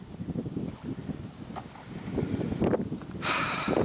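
Wind buffeting the microphone in rough, uneven gusts, with a louder hissing rush near the end.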